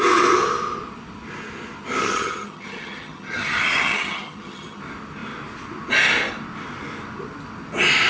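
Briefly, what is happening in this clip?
A man's heavy, forceful breaths during dumbbell curls.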